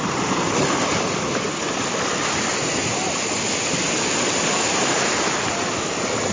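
Sea water splashing and sloshing in a steady rush, with one sharper splash about half a second in.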